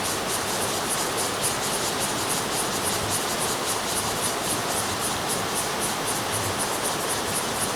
秀姑橋, Rueisuei Township - Cicadas and streams
Cicadas sound, The sound of streams
Zoom H2n MS+XY
Rueisuei Township, Hualien County, Taiwan